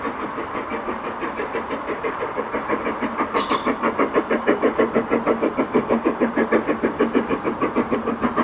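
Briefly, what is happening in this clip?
BR Standard Class 9F 2-10-0 steam locomotive working hard up a gradient.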